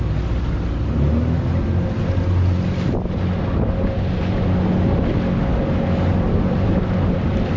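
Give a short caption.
Small motorboat running under way: a steady engine hum with water rushing past the hull and wind buffeting the microphone.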